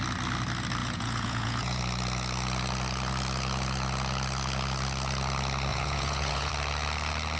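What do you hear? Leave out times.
P-51D Mustang Packard Merlin V-12 engines running at idle with propellers turning, in several clips cut together.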